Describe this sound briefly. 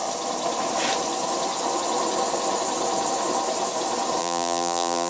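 Steady hiss of the gas burner heating the boiler, with a fast, light mechanical clatter from the small vertical model steam engine running on low-pressure live steam.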